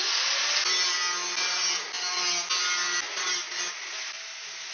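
Electric angle grinder cutting a hole through the thin sheet-metal top of an old gas stove: a loud, rasping grind over the motor's whine that starts abruptly and rises and dips as the disc bites into the metal.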